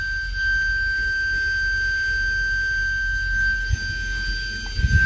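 Car's key-in-ignition warning: a steady, unbroken high-pitched tone from the small speaker in the instrument cluster. It sounds because the key is left in the ignition with the door open.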